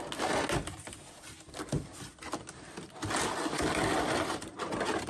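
Cardboard box insert and clear plastic blister tray scraping and rustling as they are slid out of a figure's box, with a few sharp clicks and knocks of the packaging.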